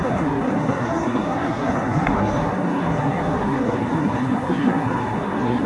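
Diesel engine of a yellow truck running steadily under load as it drags a sheet-metal garage, heard from a distance as a continuous low hum. A few faint high chirps come through about one to three seconds in.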